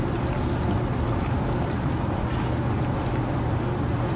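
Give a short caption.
Pot of fish and tomato soup boiling steadily, the broth bubbling, over a constant low hum.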